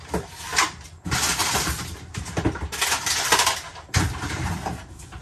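Things rustling and clattering as they are packed into a shopping bag, with several knocks and a heavier knock about three and a half seconds in.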